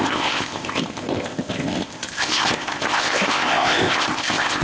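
Shallow muddy water splashing and sloshing irregularly as hands work through it after fish, with many sharp splashes.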